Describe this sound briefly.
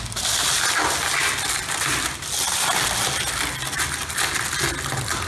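Foil-faced bubble insulation (Reach Barrier air-reflective) crinkling and crackling irregularly as it is pressed and tucked into a garage door panel by hand.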